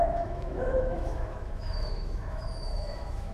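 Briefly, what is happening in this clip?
Dog barking.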